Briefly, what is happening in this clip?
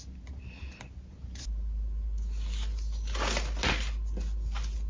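Pen writing on paper in a spiral planner: soft scratching strokes and small clicks.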